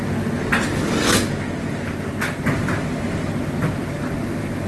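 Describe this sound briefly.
Dishwasher racks and the dishes in them being handled: scattered sharp clinks and knocks of crockery and plastic against the wire racks as the racks are moved. A steady low hum runs underneath.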